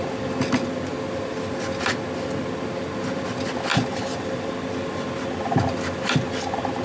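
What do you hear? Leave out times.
Chef's knife cutting through raw potatoes and knocking on an end-grain wooden cutting board: short, sharp knocks at irregular intervals, some in quick pairs, over a faint steady hum.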